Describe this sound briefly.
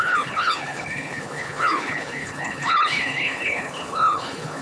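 A flock of birds calling.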